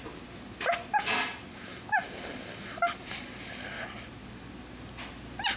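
Five short, high yips like a small dog's, spread unevenly over a few seconds, the first the loudest, with some breathy hissing after the second and fourth.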